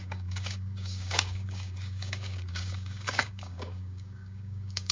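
Paper banknotes and a clear plastic binder envelope being handled: a few short rustles and crinkles as a bill is slid into the sleeve and pressed flat. A steady low hum runs underneath.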